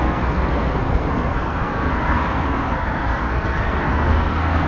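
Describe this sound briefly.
Steady outdoor street ambience: a hiss of distant traffic with an uneven low rumble underneath.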